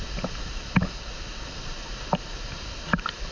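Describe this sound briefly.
Pool water lapping and sloshing against a camera held at the waterline, with small irregular splashes and drips.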